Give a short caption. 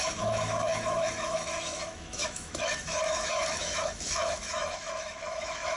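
Sugar melting and bubbling in hot oil in a wok as it starts to caramelise, stirred with wooden chopsticks that tick and scrape against the pan.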